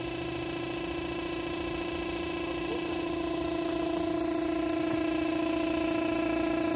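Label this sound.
air blower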